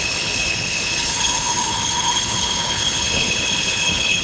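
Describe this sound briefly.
Norfolk Southern freight train's steel wheels squealing as its cars roll past.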